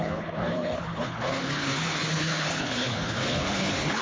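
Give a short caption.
Dirt bike engines revving hard under load as the bikes climb a steep sandy hill.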